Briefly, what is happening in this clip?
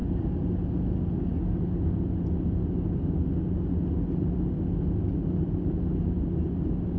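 Jet airliner cabin noise in flight, heard from a window seat beside the underwing engine: a steady, low rush of engine and airflow noise with a constant low hum.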